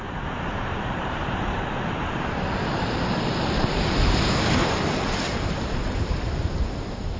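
Ocean surf breaking and churning whitewater right around a surfboard-mounted camera at water level, with wind on the microphone. The rush swells to its loudest about four seconds in as a wave breaks.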